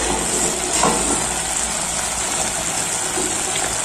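Grated raw papaya sizzling steadily in a wok as it cooks down in a little water. A wooden spatula stirs it, with one knock about a second in.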